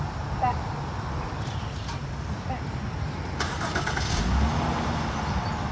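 A car engine running, its low rumble swelling and then falling away about three and a half to four and a half seconds in.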